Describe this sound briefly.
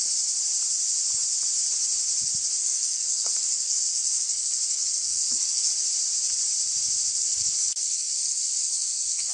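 Steady, high-pitched chorus of insects in summer foliage.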